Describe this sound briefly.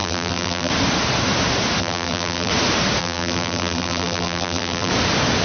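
Rough sea breaking on a rocky shore: a loud, steady rush of surf and water noise in which no single wave stands out.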